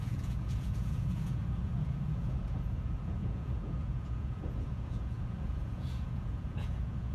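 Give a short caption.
Running noise of a 700 series Rail Star Shinkansen heard inside the passenger cabin: a steady low rumble.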